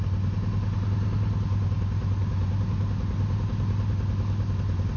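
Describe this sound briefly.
V-twin ATV engine idling steadily.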